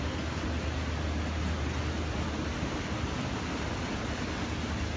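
Steady rushing noise of wind on the microphone and the churning wake behind a moving boat, over the low, steady hum of the boat's engine.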